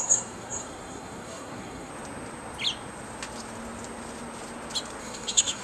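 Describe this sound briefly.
Small songbirds giving short, high chirps, scattered in quick little clusters, with brief wing flutters.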